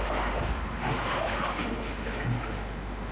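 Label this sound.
wading water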